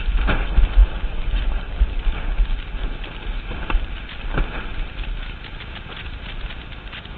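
Wind buffeting the microphone of a camera mounted on a windsurf rig, a steady low rumble, with irregular knocks and slaps from the board and rig bouncing over chop, three of them sharper, near the start and around three and a half and four and a half seconds in.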